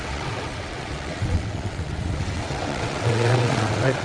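Steady wind and sea noise with a low, uneven rumble. Near the end a brief voice-like wavering call rises over it.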